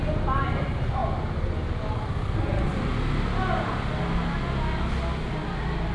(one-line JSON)
{"title": "虎尾第一零售市場, Huwei Township - Walking in the market", "date": "2017-03-03 09:56:00", "description": "Walking in the market", "latitude": "23.71", "longitude": "120.44", "altitude": "33", "timezone": "Asia/Taipei"}